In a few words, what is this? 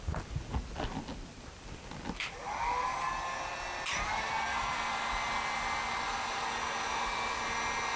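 heat gun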